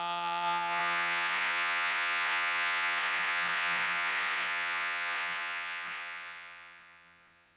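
A bertsolari's unaccompanied voice holds the final sung note of his verse and stops about a second in, over audience applause that then fades out near the end.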